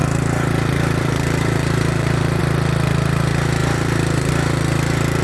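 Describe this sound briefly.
Loncin 196 cc single-cylinder four-stroke engine on a motor tiller, running steadily at one even pitch while its rotary tines dig through soil.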